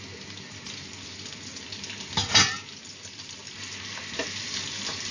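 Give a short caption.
Shrimp frying in hot oil with garlic and ginger in a nonstick frying pan.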